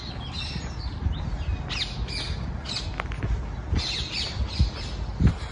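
Birds calling with short squawks and chirps, over the low thud of footsteps at a walking pace, one thump standing out about five seconds in.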